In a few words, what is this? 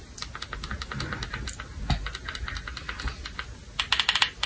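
remote control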